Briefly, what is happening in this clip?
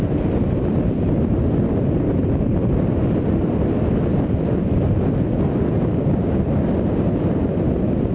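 Steady, loud rush of wind buffeting a GoPro action camera's microphone as the bike moves along the road at speed.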